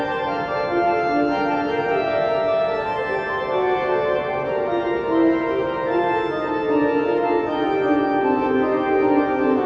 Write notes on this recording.
Two recordings made on Sunday July 12th 2015 in the Great Church, or Saint Bavo Church, in Haarlem. Recorded with a Zoom H2. I could not prepare this recording and create a proper set-up; you might hear some noises in the 2nd piece caused by me moving the mic... but I liked the piece too much to turn this recording down.